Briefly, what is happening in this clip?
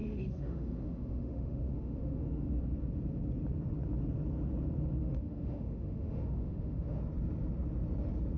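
Steady car road noise heard from inside the cabin while driving: tyres and engine giving a constant low rumble.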